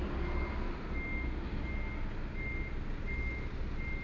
In front of the convenience store, Hot weather, Traffic Sound